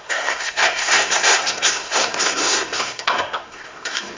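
A knife cutting into dry floral foam around a small fern pot: a run of scratchy sawing strokes for about three seconds, a short lull, then more strokes near the end.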